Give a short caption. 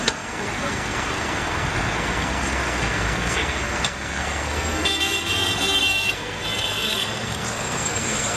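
Busy street noise of passing traffic and voices.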